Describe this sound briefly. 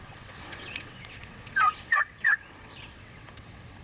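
Young white domestic turkeys calling: scattered short calls.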